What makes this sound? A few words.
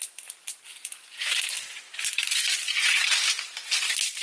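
campfire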